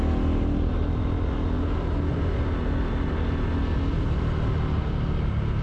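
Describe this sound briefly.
Motorcycle riding on a road, the engine running under a steady low rumble.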